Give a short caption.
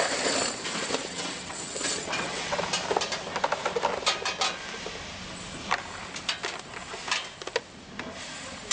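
Factory machinery running steadily with a low hum and constant metallic clattering.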